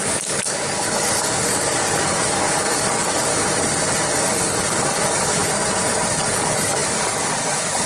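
Jetboil canister stove burner running with a steady hiss, its two cups of water at a full boil. A few sharp clicks sound in the first second.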